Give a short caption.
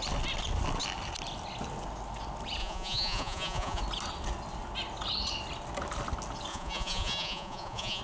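Society finches (Bengalese finches) giving short, high chirps scattered throughout.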